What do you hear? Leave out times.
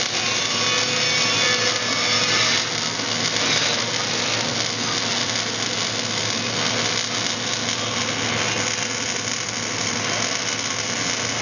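MIG welding arc on carbon steel pipe, a steady crackling sizzle as the bead is laid around the pipe-to-flange joint.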